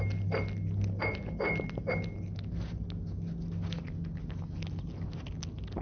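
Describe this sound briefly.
Domestic cat chewing and smacking chunks of wet cat food in sauce close to the microphone: an irregular run of wet clicks and smacks.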